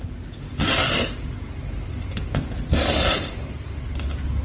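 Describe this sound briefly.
Cotton embroidery thread being drawn through 14-count cross-stitch fabric.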